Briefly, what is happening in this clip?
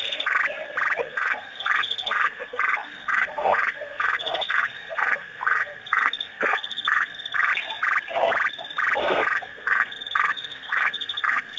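A chorus of frogs calling.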